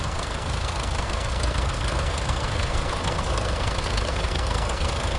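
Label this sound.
tractor engine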